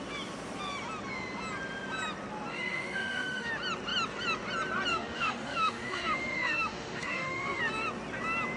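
A flock of birds calling: many short, overlapping chirping calls, busiest in the middle, over a steady low hum.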